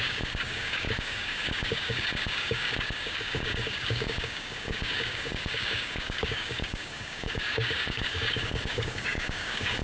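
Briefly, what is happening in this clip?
Rapeseed plants rustling and their stalks crackling and snapping against a person wading on foot through a dense field, with footsteps, over a steady hiss.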